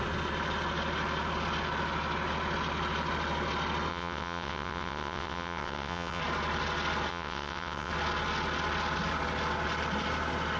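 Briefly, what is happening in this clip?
Heavy diesel engine of a moored ship running steadily, a loud low drone with a constant hum that does not change.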